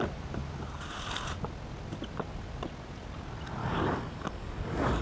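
Fish being cut open and cleaned by hand: a knife rasping and scraping through the fish. It comes as separate strokes, with a few sharp clicks and knocks in between.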